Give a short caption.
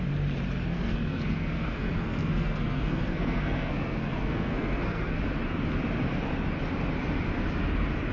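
Street traffic noise with wind buffeting the microphone.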